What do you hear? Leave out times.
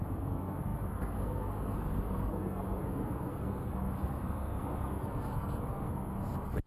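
Steady low rumble of a car engine idling, with a constant low hum.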